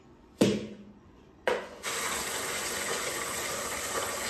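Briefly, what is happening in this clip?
A few sharp plastic knocks as a collapsible silicone bucket is handled and popped open.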